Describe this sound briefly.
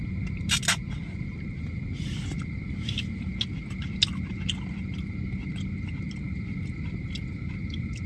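Two people eating noodles with plastic spoons from paper plates: scattered small spoon clicks and scrapes with chewing.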